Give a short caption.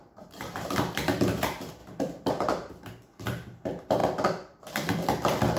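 Hard plastic sport-stacking cups being rapidly stacked up and down on a mat, a quick clatter of cups clicking into each other and tapping the table.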